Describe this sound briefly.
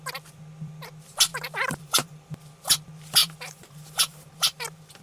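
A sound-designed film soundtrack.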